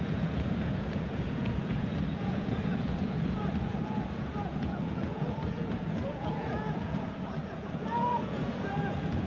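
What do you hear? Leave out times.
Pitch-side ambience of a football match in an empty stadium: a steady low background noise with faint, distant shouts of players calling to one another and no crowd.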